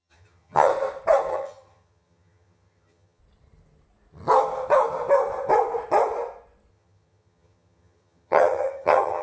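Golden retriever barking in three short bouts: two barks, then about five in quick succession, then three or four more, with quiet between the bouts.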